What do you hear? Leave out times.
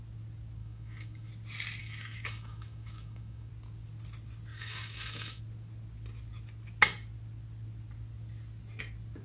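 Small lidded novelty containers, a round plastic tub and a flat box, being handled and opened: a string of short clicks, taps and scraping rustles at uneven intervals.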